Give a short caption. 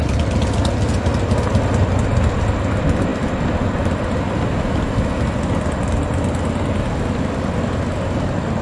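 The rear of a CSX container freight train rolling past and pulling away.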